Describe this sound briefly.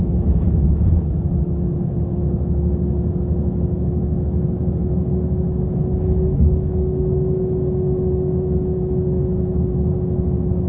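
Bus cabin at cruising speed.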